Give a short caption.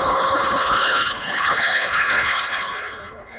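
Enforcer Stingray RC hydroplane running flat out.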